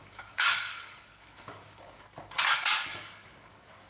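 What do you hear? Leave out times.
Painted steel rack beams clinking and clanking against each other as they are handled: about seven sharp metallic strikes, each with a short ringing tail.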